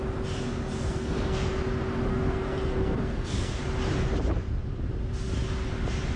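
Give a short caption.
End dump truck unloading gravel through its swing gate: the truck runs with a steady whine under a low rumble, with the rush and crackle of gravel sliding out of the raised trailer.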